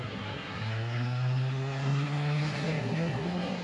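Ford Excursion's 7.3-litre Power Stroke turbo-diesel V8 accelerating past on the road, its note rising steadily, with tyre and road noise. The engine note drops away near the end.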